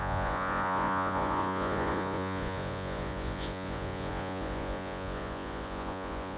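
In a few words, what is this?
aircraft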